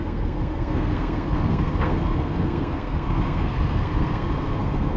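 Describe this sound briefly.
Diesel dump truck running steadily while its hydraulic hoist slowly tips the loaded flatbed up to slide off a load of roof trusses.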